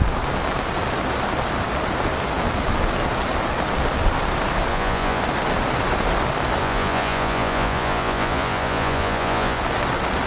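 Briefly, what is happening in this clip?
Heavy rain pouring down in a dense, steady hiss.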